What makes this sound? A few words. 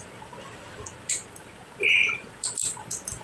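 eating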